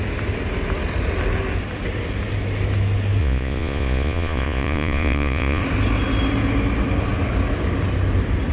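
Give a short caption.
City street traffic: motor vehicle engines running and passing steadily.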